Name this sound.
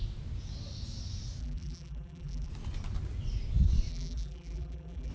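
bird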